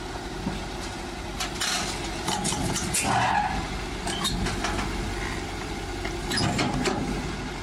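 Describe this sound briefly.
SANY SY215C crawler excavator's diesel engine running steadily while the machine tracks up the steel ramps onto a low-bed trailer.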